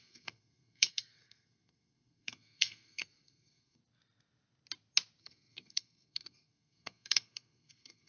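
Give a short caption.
Plastic screen-bezel clips of an HP Chromebook 11 G8 EE clicking and snapping loose as the bezel is pried off the lid. About fifteen short, sharp clicks come at irregular intervals, several in quick pairs.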